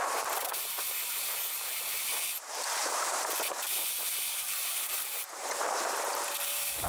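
Cordless drill boring a 3/4-inch bit into a steel pipe post: a steady grinding hiss of the bit cutting metal, breaking off briefly twice.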